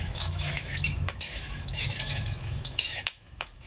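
Metal spoon stirring and scraping dried cacao seeds around a metal frying pan as they dry-roast over a wood fire, in a run of short strokes with the beans rattling against the pan. A low rumble sits underneath and drops away about three seconds in.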